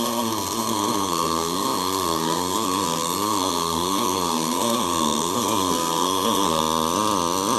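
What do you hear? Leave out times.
Pulsed MIG welding arc on aluminium plate, from a Miller XMT304 with an Optima pulse box feeding 0.047 5356 wire.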